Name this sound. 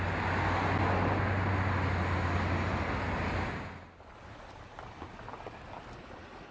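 car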